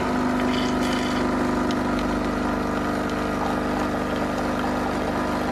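Single-serve coffee machine's pump running with a steady buzzing hum while coffee streams into a ceramic mug.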